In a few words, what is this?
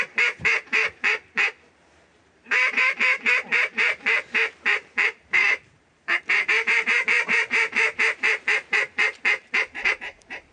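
duck call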